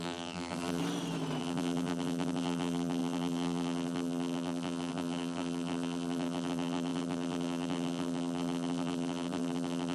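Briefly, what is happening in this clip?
Roots-supercharged V8 powerboat engine running with open exhaust pipes.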